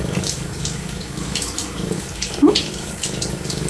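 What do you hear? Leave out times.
Domestic cat purring steadily while being scratched on the head.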